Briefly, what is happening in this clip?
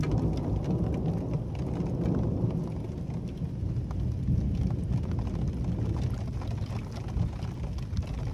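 Rain drumming on a Jeep's roof and windows, heard from inside as scattered sharp ticks.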